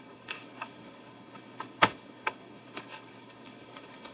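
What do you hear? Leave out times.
Light, irregular clicks and taps of small hand tools during fine soldering work on a circuit board.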